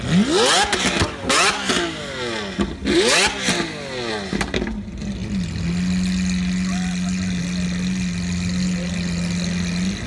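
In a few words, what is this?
car exhaust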